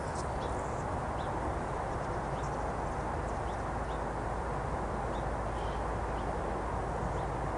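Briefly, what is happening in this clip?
Short, faint calls of small birds, scattered irregularly, over a steady low background rumble.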